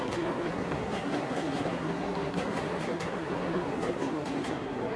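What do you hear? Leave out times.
Vintage IRT subway cars of a New York City museum train passing on a steel elevated structure: a steady rumble with the clickety-clack of wheels over rail joints.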